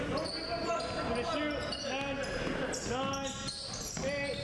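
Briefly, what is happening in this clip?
Live basketball game sound in a gymnasium: a ball dribbling and bouncing on the court floor among players' indistinct shouts and calls.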